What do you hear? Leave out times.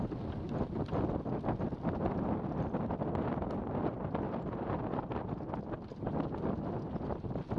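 Wind buffeting the microphone over the steady rattle and rumble of a light horse-drawn training cart rolling along a sandy dirt track behind a trotting horse, with a constant patter of small clicks and knocks.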